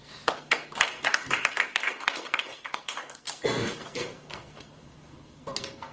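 A small group of people clapping for about three seconds, then dying away.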